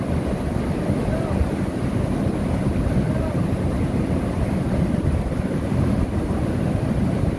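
Swollen monsoon mountain river rushing over rapids: a steady, unbroken rush of whitewater.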